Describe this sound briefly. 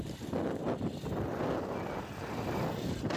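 Wind buffeting the microphone of a moving motorcycle, a loud fluctuating rush with the bike's engine and road noise underneath.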